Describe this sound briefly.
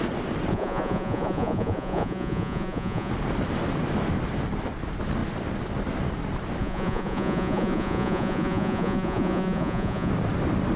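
Heavy wind rush over a helmet-mounted camera's microphone at road speed, with a Yamaha MT-07's parallel-twin engine running underneath.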